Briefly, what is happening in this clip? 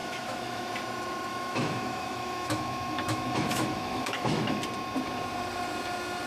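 Bluedog BMC-10 motor crushing machine running with a steady mechanical hum of several fixed tones. It is broken by about eight sharp metal clanks and knocks as a scrap electric motor is loaded into the press and its aluminium casing is cracked off the stator.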